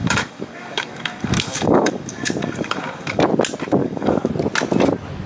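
Sharp metallic clicks and clacks of service rifles being handled, unloaded, during weapons-handling drill, scattered through and often coming in quick pairs.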